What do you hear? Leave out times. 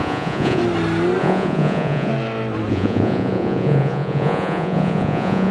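Small rally hatchbacks' engines revving hard through a tight chicane, one car after another. The pitch repeatedly falls and climbs as they lift off, brake and accelerate again.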